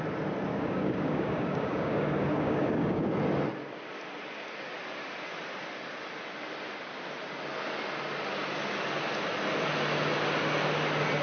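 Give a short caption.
Heavy machinery running, a steady loud engine drone.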